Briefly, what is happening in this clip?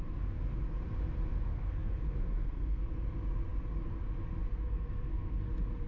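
A car driving on a winding mountain road, heard from inside: a steady low engine and road rumble with a faint steady whine.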